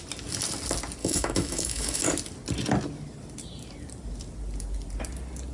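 Tangled metal jewelry chains, pendants and an earring clinking and rustling as they are pulled apart from a pile by hand: a quick run of small clicks for about the first three seconds, then only a few scattered ones.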